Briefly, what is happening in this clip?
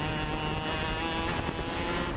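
100cc two-stroke TAG kart engine running hard at racing speed, its pitch climbing slowly along the straights and dropping sharply several times as the driver lifts for corners.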